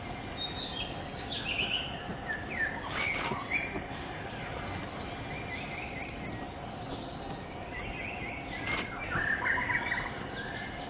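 Forest birds give short chirping calls several times over a steady high drone of insects.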